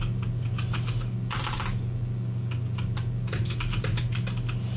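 Computer keyboard typing: scattered key clicks with two quicker flurries, about one and a half and three and a half seconds in, over a steady low hum.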